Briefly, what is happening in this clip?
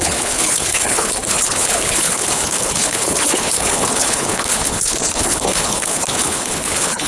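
Water splashing and lapping around a paddleboard on choppy sea: a steady hiss full of small crackles.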